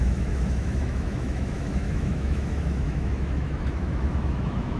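Steady low rumble of vehicle noise, without breaks or sudden events.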